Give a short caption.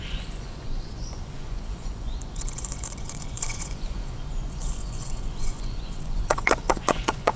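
A knife chopping on a wooden cutting board, in sharp separate strikes.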